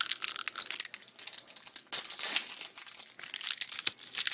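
Foil wrapper of a Pokémon booster pack crinkling and tearing as it is opened by hand, with a sudden louder burst of crackle about two seconds in.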